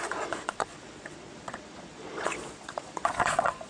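Scattered light clicks and rustles of handling at a lab bench as the camera is brought in close over the bench, with the loudest cluster of clicks about three and a half seconds in.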